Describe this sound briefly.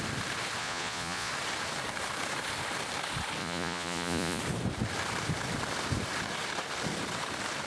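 Wind buffeting the microphone: a steady, loud rushing noise with a fluttering low rumble underneath.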